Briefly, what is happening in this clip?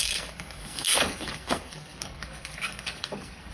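Hand PEX crimp tool squeezing clamp rings onto a PEX fitting.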